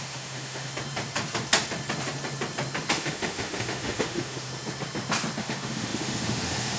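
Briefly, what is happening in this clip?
Pallet of wooden ordnance crates being pushed along the roller floor of a C-17 cargo hold: a quick run of rattling clicks and knocks from the rollers.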